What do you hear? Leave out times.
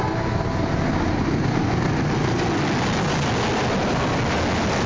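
A train horn sounds two blasts.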